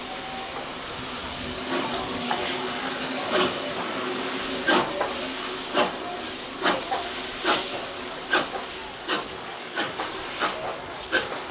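South Australian Railways 520-class steam locomotive 621 starting away, its open cylinder drain cocks hissing steadily. From about two seconds in come sharp exhaust chuffs that quicken as the engine gathers speed.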